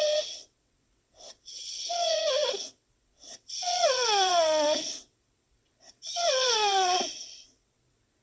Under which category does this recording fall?
Sound effects > Animals